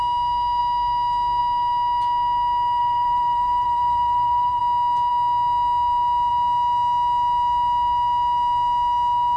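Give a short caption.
Steady, unwavering test tone from the loudspeaker of a NordMende Elektra 58 valve radio: the signal generator's modulation received on long wave at 210 kHz during alignment. It is heard while the long-wave coil is slid along the loopstick ferrite rod to peak the output.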